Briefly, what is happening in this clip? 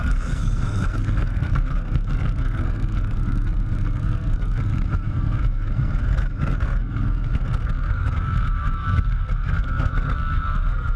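A vehicle engine running steadily under a heavy, continuous low rumble.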